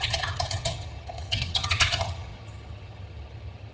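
Typing on a computer keyboard: two quick runs of keystrokes, the second ending a little over two seconds in.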